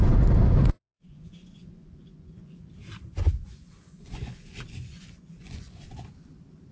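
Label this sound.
car interior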